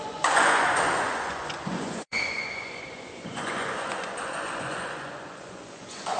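Celluloid-type table tennis ball ticking off rubber bats and the table during a doubles rally, over the hum of a sports hall, with a burst of noise about half a second in.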